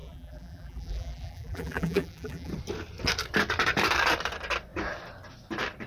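Plastic toys being handled and moved about: rustling and scraping, with a dense run of light knocks and scratches from about one and a half to four and a half seconds in, fainter before and after.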